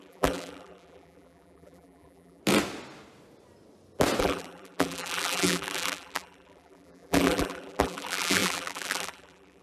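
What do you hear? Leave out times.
F2-category aerial fireworks bursting in the sky.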